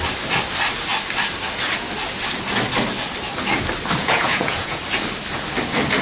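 Small dog scrabbling about on a duvet: rustling of the quilt and irregular light taps and scratches as it moves over the bedding and the bed's edge.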